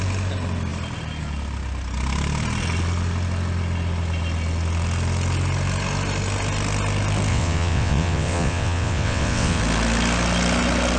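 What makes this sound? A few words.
tractor engine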